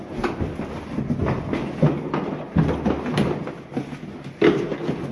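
Cardboard box flaps pulled open and a boxful of plastic toys rattled and knocked about by hands rummaging through it: a run of irregular clicks and clatters.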